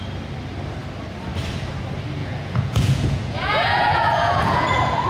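A volleyball struck hard once, a sharp smack about two and a half seconds in, over the low murmur of a gym crowd; about half a second later many voices break out shouting and calling.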